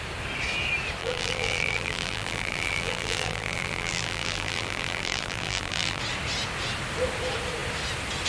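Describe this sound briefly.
A flock of starlings calling over a steady hiss as the birds wheel before going to roost.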